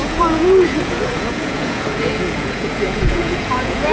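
A voice speaking briefly at the start over a steady outdoor background noise, with a single short low thump about three seconds in.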